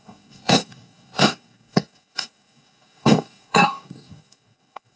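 Heavy cleaver chopping goat foot pieces on a wooden block: four hard chops with a couple of lighter taps between them, the last chop ringing briefly like struck metal.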